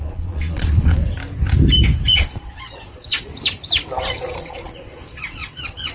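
Small birds chirping in many short, quick, falling calls, with a short honking call about four seconds in. A low rumble fills the first two seconds or so and is loudest around the two-second mark.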